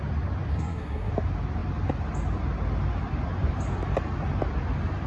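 Steady low outdoor rumble, with a faint short high chirp repeating about every second and a half and a few soft ticks.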